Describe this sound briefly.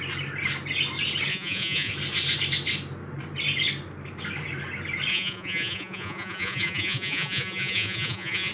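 Pet parakeets chattering and squawking without a break.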